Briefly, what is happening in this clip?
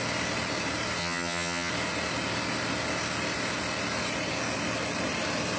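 Stone-crushing plant machinery running steadily, a loud, dense mechanical noise that does not change.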